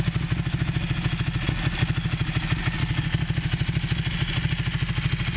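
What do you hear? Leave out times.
2012 Ducati 1199S Panigale's 1198 cc Superquadro L-twin running at idle through a Termignoni exhaust.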